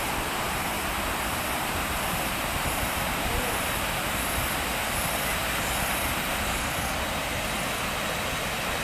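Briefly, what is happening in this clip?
Steady rush of waterfall water running over rock cascades, an even noise without breaks.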